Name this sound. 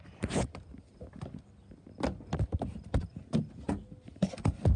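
knocking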